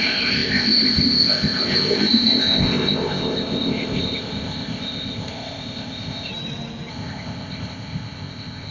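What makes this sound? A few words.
train wheels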